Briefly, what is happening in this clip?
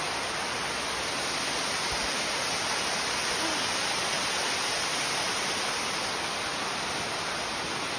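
Waterfall cascading over rocks, a steady rushing of falling water with no breaks.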